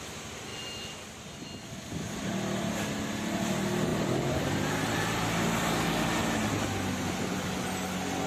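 Mitsubishi forklift engine running, revving up about one and a half seconds in and staying loud as the truck drives and manoeuvres with a loaded pallet, its pitch rising and falling with the throttle.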